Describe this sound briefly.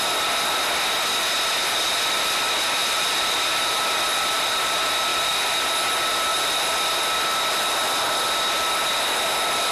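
F-35A's Pratt & Whitney F135 turbofan running at idle: a steady, unchanging high whine over an even rush of air.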